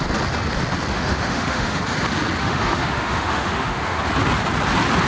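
Steady rush of wind and road noise heard from a motorcycle moving at speed, with no clear engine note standing out.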